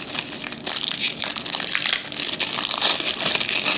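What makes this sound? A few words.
foil wrapper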